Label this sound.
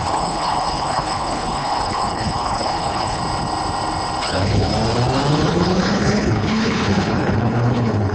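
drone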